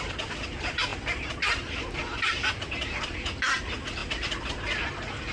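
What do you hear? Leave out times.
Birds calling: a dense, continuous chatter of short chirps.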